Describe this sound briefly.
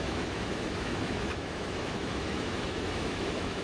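Swollen Mantaro River rushing through rapids over rocks: a loud, steady, even roar of fast water.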